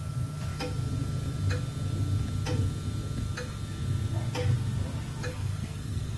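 A faint, regular tick, a little faster than once a second, over a low, steady hum.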